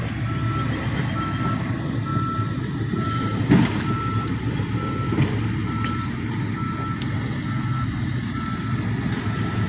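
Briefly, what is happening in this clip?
Backup alarm of a heavy tie-hauling flatbed truck, beeping in an even rhythm as the loaded truck reverses, over its engine running.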